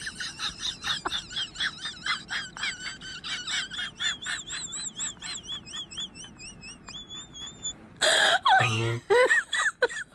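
A rapid run of high, warbling chirps, about five a second, lasting some eight seconds. Then, near the end, loud harsh bursts and a person's voice.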